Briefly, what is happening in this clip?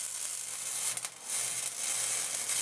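Electric arc welding on the steel shifter handle of a riding mower, crackling and spitting.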